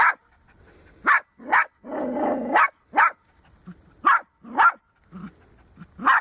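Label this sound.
dog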